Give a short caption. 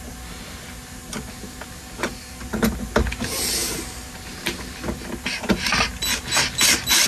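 Cordless drill driving small screws into a guitar amp cabinet.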